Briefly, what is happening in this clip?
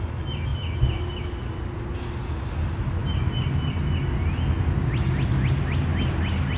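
Outdoor ambience: a steady low hum.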